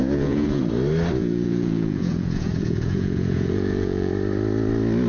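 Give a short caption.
2007 Honda CRF250R's four-stroke single-cylinder engine under hard riding on a dirt track, its pitch repeatedly winding up and dropping off as the throttle is opened and closed through corners and straights.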